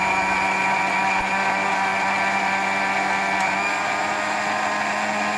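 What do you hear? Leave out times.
Electric mixer grinder running at a steady whine as it wet-grinds coconut, turmeric, shallots and tamarind with water into a fine paste.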